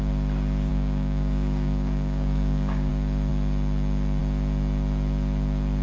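Steady low electrical mains hum, with a couple of faint clicks about a half and two and a half seconds in.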